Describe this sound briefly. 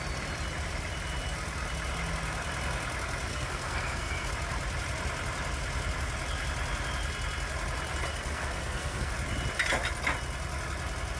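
Fuchs 301 cable excavator's diesel engine running steadily as it digs, its note swelling a couple of times under load.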